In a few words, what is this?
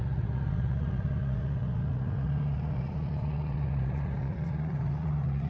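car engine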